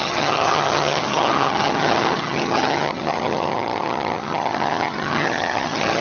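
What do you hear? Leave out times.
Many dirt bike engines running together, revving up and down as the bikes climb a steep dirt slope under load.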